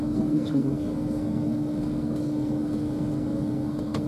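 Steady running noise inside the carriage of an LNER Azuma Class 801 electric train at speed: a continuous low rumble with a constant hum.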